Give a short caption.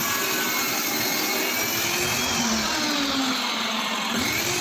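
Table saw running and ripping a strip off a pine block.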